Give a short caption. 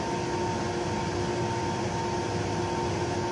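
Kaeser SM11 10 HP rotary screw air compressor running steadily.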